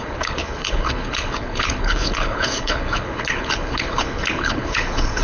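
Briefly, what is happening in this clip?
Close-miked chewing.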